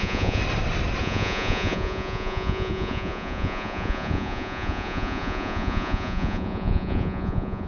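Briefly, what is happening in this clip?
Case IH Magnum 380CVT tractor running under load as it pulls an anhydrous ammonia applicator bar through the field.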